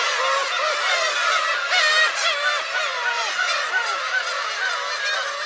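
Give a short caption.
A large flock of black-tailed gulls calling together, many cat-like mewing calls overlapping into a dense, unbroken chorus.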